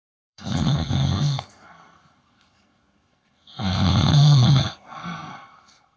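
A man snoring in his sleep: two loud, rasping snores about three seconds apart, each trailing off into a softer breath.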